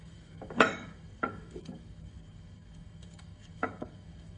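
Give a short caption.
Metal parts clinking and knocking against each other as the shaft seal is taken off the Grundfos NBS pump's shaft: about five light clinks.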